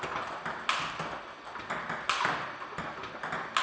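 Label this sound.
table tennis ball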